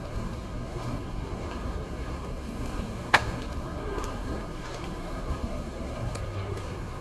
Ascolto il tuo cuore, città. I listen to your heart, city. Several chapters **SCROLL DOWN FOR ALL RECORDINGS** - Afternoon walk with bottles in the garbage bin in the time of COVID19 Soundwalk
"Afternoon walk with bottles in the garbage bin in the time of COVID19" Soundwalk
Chapter XLV of Ascolto il tuo cuore, città. I listen to your heart, city
Monday April 13th 2020. Short walk in San Salvario district in Pasquetta afternoon, including discard of bottles waste, thirty four days after emergency disposition due to the epidemic of COVID19.
Start at 2:36 p.m. end at 3:00 p.m. duration of recording 23'34''
The entire path is associated with a synchronized GPS track recorded in the (kml, gpx, kmz) files downloadable here: